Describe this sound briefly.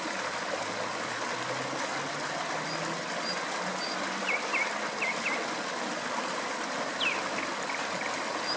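Steady rush of flowing water, with a nightingale singing over it in short phrases of quickly repeated high notes and a few quick rising whistles, several times through.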